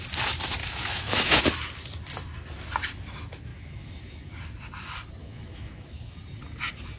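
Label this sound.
bubble wrap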